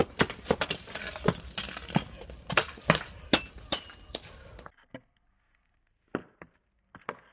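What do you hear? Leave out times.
Hockey stick blade tapping and scraping a street hockey ball on concrete during fast stickhandling: a quick, dense clatter of taps.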